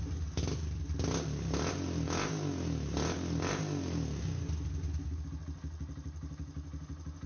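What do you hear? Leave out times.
Honda Grom's 125 cc single-cylinder four-stroke engine through a Yoshimura exhaust with the baffle removed.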